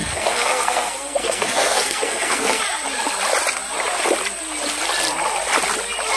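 Shallow river water running and splashing over rocks, a steady rushing hiss, with the voices of several people talking and calling in the background.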